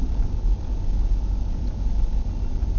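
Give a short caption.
Car running and rumbling over a rough dirt track, heard from inside the cabin.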